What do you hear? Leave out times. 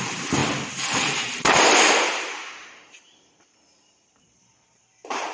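A large thin steel sheet wobbling with a rumble as it is lowered.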